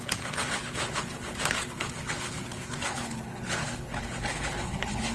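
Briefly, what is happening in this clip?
Crispy French fried onions shaken from a bag onto a casserole in a metal baking pan: a steady run of small irregular ticks and patter, with the bag crinkling.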